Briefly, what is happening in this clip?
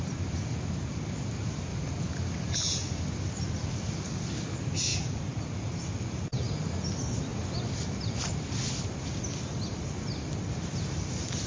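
Outdoor ambience: a steady low background rumble with many short, high chirps from small animals throughout, and a few faint clicks.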